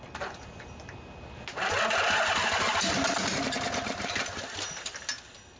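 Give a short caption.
Briggs & Stratton Intek OHV twin-cylinder engine cranking on its starter with starting fluid in the intake.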